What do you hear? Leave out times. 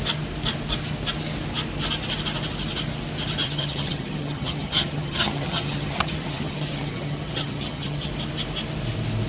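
Graphite pencil scratching on drawing paper in runs of quick short strokes, hatching fur; faint.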